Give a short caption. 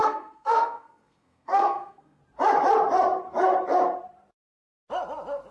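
Dog barking repeatedly, about a dozen short barks in uneven bunches, the last couple quieter.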